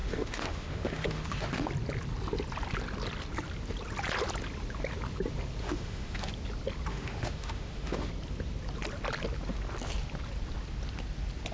Plänterwald, Berlin, Germany - river Spree, lapping waves, concrete wall, wind
Sonopoetic paths Berlin